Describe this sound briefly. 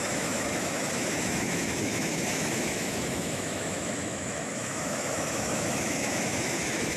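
Lake waves breaking on a sandy shore.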